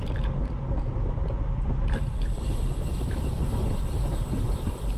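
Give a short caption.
Wind buffeting an action camera's microphone on a road bike moving at racing speed, over the rumble of tyres on the road, with scattered short knocks.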